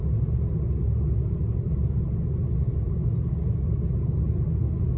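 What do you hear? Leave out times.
Airbus A330-300 cabin noise during climb-out after takeoff: the jet engines and the airflow make a loud, steady rumble, heard from inside the cabin.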